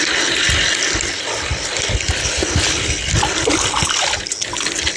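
A hooked fish being played and reeled in on a feeder rod at the water's edge: irregular handling knocks and a faint rush of water.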